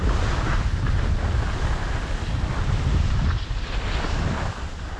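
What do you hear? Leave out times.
Wind buffeting the microphone as a loud, steady low rumble.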